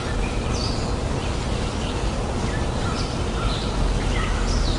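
Forest ambience: a steady background hiss with scattered short bird chirps now and then.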